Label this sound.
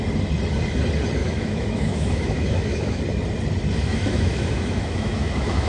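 passenger train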